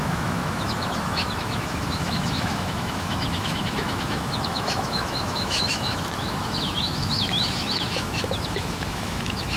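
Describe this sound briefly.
Outdoor ambience with a steady hiss.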